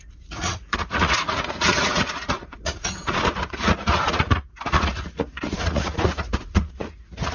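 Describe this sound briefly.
Kitchenware being handled in a cabinet: baking trays and cutting boards scraping and clattering against the shelf, and boxes and packets rustling as they are lifted out, in an irregular run of knocks and scrapes.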